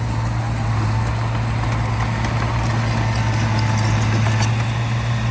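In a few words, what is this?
bulldozer engine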